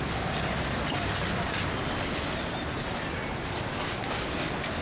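Insects droning in one steady high note over forest ambience, with a few faint short chirps.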